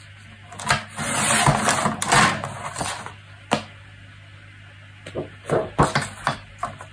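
Sliding paper trimmer cutting a sheet of printed paper: a scratchy hiss as the blade runs along for about two seconds, with a sharp click. Light clicks and rustles of the paper being handled follow near the end.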